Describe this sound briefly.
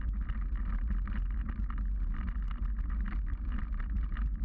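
29er mountain bike rolling along a rocky dirt trail: a steady low rumble of tyres on dirt and wind on the microphone.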